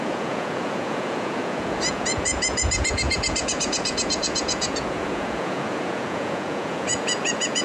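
Steady rush of white-water rapids on the West Branch of the Penobscot River. Over it a bird calls twice in loud runs of quick, evenly repeated notes, about eight a second, each run lasting two to three seconds.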